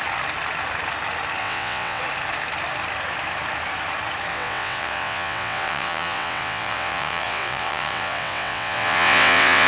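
x275 drag cars idling at the starting line, a steady low engine rumble. About eight and a half seconds in they launch at full throttle: the engine noise jumps suddenly much louder and the pitch climbs as they accelerate.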